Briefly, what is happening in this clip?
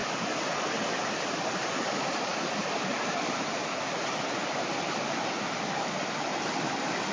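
Swollen, muddy river in flood rushing over rocks and debris: a steady, even rush of water that holds at the same level throughout.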